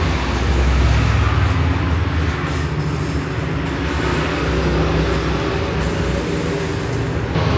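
Liquid poured from an aluminium jug into clay dizi pots, over a steady low rumble.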